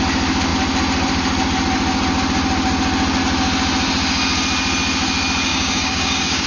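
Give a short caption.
Large band saw running with a steady motor hum.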